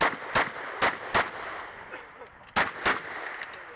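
Smith & Wesson 929 9mm revolver firing six shots: four in quick succession about 0.4 s apart, then, after a pause of about a second and a half, two more close together.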